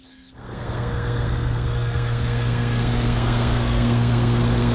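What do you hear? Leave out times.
Bixler 2 model plane's electric motor and propeller running steadily in flight, heard from the camera mounted on the plane, with a constant low hum, a thin high whine and airflow noise, swelling slightly now and then with throttle.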